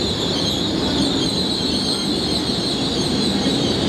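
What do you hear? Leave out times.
Passenger train moving through the station, with a steady rumble and motor hum.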